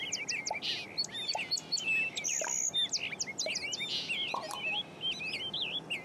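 Many small birds chirping and twittering at once, a dense chorus of short, quick calls that overlap throughout.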